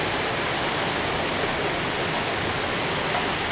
Rende 2nd Rd., 桃園市八德區 - Thunderstorm
Thunderstorm, rain, Traffic sound
Zoom H2n MS+XY